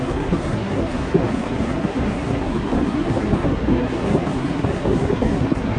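Sanding sponge rubbed back and forth by hand over the wooden legs of an old pedestal table base: a steady scratchy rubbing, stroke after stroke.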